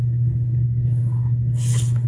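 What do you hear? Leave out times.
White colored pencil drawing short straight strokes along a ruler on construction paper.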